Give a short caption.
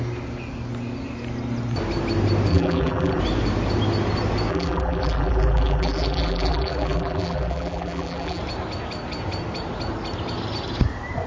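Garden ambience: small birds chirping.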